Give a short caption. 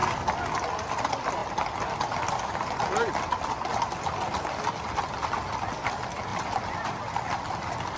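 Many horses' hooves clip-clopping at a walk on a tarmac road, a dense run of overlapping hoof strikes, under the steady chatter of a crowd.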